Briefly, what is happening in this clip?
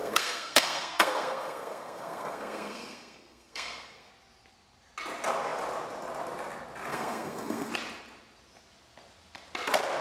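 Skateboard grinding a steel stair handrail, tried over and over: each go starts with sharp pops and knocks.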